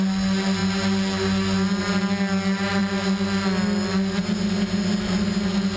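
Quadcopter's electric motors and propellers running in a steady hover, a loud whining hum heard from the camera on board, with the pitch wavering briefly about halfway through as it manoeuvres.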